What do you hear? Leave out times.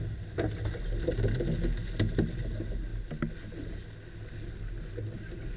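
Twin Suzuki 200 outboard motors idling with a steady low hum, while a gaffed fish thrashes at the stern.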